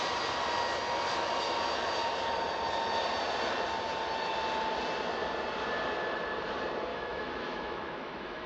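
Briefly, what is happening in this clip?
Embraer E190-E2 airliner's Pratt & Whitney PW1900G geared turbofans at takeoff power.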